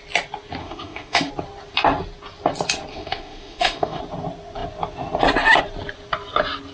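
Small cardboard product box being handled and opened: irregular taps and clicks of fingers on the card and the rub of paperboard as the box slides out of its sleeve and the lid is lifted, over a faint steady hum.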